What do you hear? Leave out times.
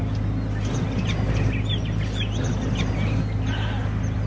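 Birds chirping and calling, many short high calls scattered through.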